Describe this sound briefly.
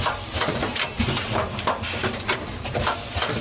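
Automated connector assembly machine running.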